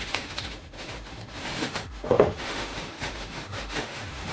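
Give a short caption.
Clear plastic wrapping crinkling and crackling as it is peeled off a badminton racket.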